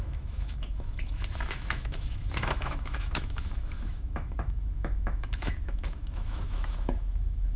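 A plastic Elmer's clear glue bottle being squeezed upside down, its thin sides crinkling and clicking irregularly as the glue is forced out. A steady low hum runs underneath.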